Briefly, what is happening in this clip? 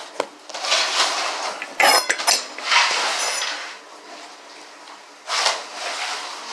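Dishes and cutlery being handled.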